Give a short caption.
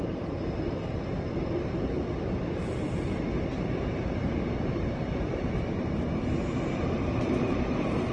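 Subway train running, heard from inside the carriage.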